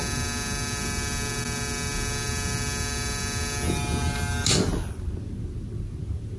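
Electric nail drill running with a steady, faint whine, then switched off with a click about four and a half seconds in.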